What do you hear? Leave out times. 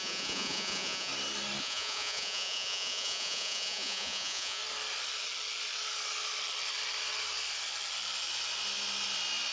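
Griot's Garage Boss G15 dual-action polisher running steadily, its yellow polishing pad worked lightly over a gloss-black injection-moulded plastic decklid panel in a final finishing pass.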